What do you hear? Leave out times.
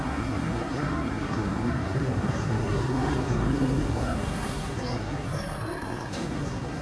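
Steady low background noise.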